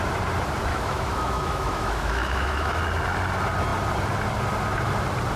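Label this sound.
crane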